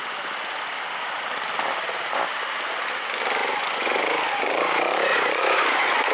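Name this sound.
motorcycle engine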